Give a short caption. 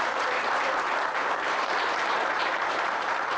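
A roomful of people applauding, starting suddenly and keeping up at a steady level.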